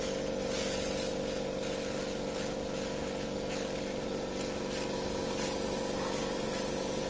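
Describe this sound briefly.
Hiss of an air-powered hopper spray gun spraying caldera texture paint, over the steady run of an air compressor with a fast, even pulse.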